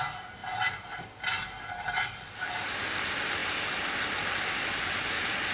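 A spatula scraping through granulated sugar and syrup in a nonstick frying pan: four short strokes with a faint squeak. About two and a half seconds in it gives way to a steady faint sizzle as the sugar melts and bubbles in the hot pan.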